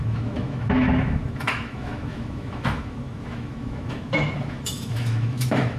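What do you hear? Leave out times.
Pepper mill grinding black pepper.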